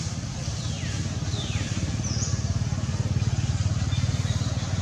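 Steady low rumble of an engine running, with two short high calls falling in pitch about a second and one and a half seconds in.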